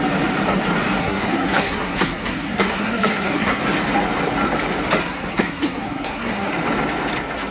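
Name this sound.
steam train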